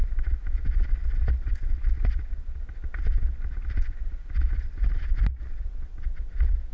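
Mountain bike riding fast down a rough dirt trail: wind rumble on the camera microphone with tyres on dirt and the bike rattling over bumps, in a run of clicks and knocks, the loudest knock about five and a half seconds in.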